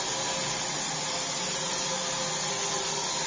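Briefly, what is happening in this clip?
Large vertical band sawmill running steadily as its blade rips lengthwise through a log being fed along the table.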